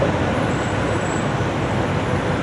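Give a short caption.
Street traffic noise with a car rolling slowly past at low engine speed, a steady, even rumble and hiss with no distinct events; the car seen is a red Ferrari V12 coupe.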